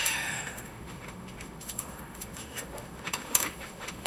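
Close-miked eating sounds: a breathy rush as a mouthful of chive bibimbap is taken in, fading over the first second, then soft scattered clicks of chewing and a short closed-mouth hum near the end.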